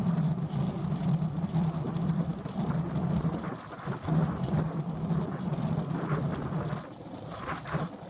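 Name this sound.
wind noise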